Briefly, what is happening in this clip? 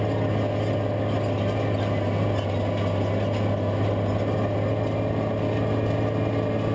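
Case IH 5230 tractor's diesel engine running steadily under load while pulling a field cultivator through the soil.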